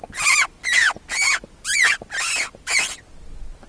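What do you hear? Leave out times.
A hunter's mouth squeak imitating a distressed rodent to call a coyote.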